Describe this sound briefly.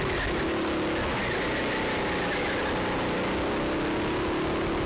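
Go-kart engine heard from onboard, loud and at a nearly constant level, its pitch dipping and climbing again several times as the kart slows and speeds up through the turns.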